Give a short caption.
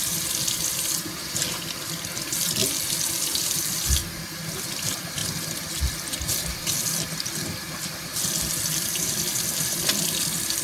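Kitchen tap running steadily into a stainless steel sink while a sponge is rinsed and squeezed under the stream.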